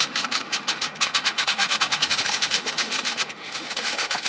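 Ratchet wrench clicking rapidly, about ten clicks a second, as a bolt is undone, with a brief break about three and a half seconds in.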